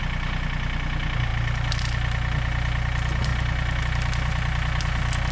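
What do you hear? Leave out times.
John Deere 3025D compact tractor's diesel engine running steadily at a constant speed while the tractor pulls a small tree out with a chain from its loader bucket. A few sharp cracks and clicks sound over it.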